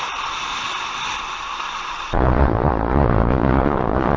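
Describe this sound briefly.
Loud, continuous rushing and churning of river water in a whitewater rapid, picked up close by an action camera.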